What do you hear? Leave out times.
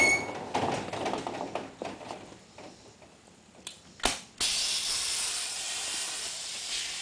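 Air impact wrench hissing steadily with its trigger feathered.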